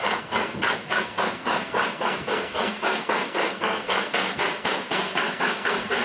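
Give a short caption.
LMS Black Five 4-6-0 No. 45379 pulling away under steam.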